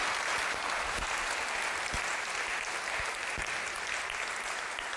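Audience applauding steadily, with a few louder single claps from people close by.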